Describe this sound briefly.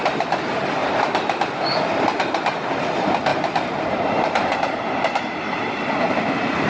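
Container freight train rolling past, its steel wheels clicking over the rail joints amid a steady rattle of the wagons.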